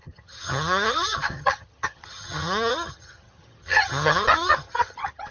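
Sleeping cat snoring: four long snores, each rising in pitch, about one and a half seconds apart, with a few shorter snorting breaths near the end.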